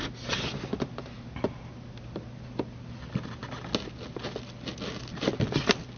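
Fingernails picking and tearing at a taped cardboard box: irregular scratching, crackling and small clicks, with a few sharper snaps near the end.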